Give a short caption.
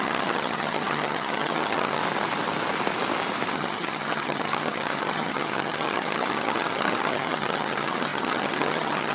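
Heavy rain pouring onto a flooded asphalt road: a steady, dense hiss of drops striking the standing water.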